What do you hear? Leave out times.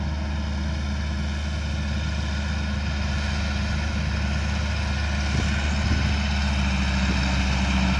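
Massey Ferguson 365 tractor's four-cylinder diesel engine running while the tractor drives through mud carrying a round bale on its front loader, growing louder as it approaches.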